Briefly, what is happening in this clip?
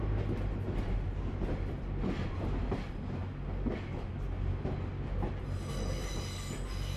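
Cabin ride noise of a Class 142 Pacer diesel railbus, heard from inside the saloon: a steady rumble of the underfloor diesel engine and running gear.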